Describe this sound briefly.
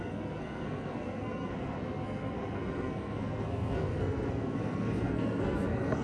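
NYC subway J train running through the tunnel, heard from inside the car.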